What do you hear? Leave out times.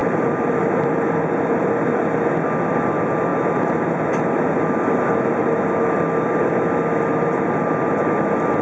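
Steady cabin noise inside an Airbus A320 descending on approach, heard by the window over the wing: jet engines and rushing air, with a steady hum and a fainter, higher tone over the rush.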